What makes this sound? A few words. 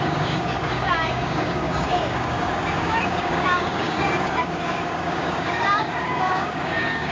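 hammer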